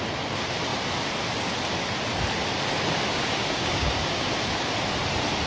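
Steady, even hiss of storm rain and wind in the trees, with no distinct events.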